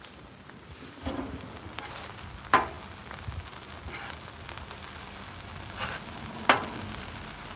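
Burger patties sizzling steadily on a Blackstone flat-top griddle. Two sharp clicks stand out, about two and a half and six and a half seconds in.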